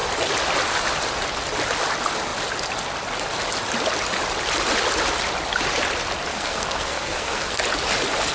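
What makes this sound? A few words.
stream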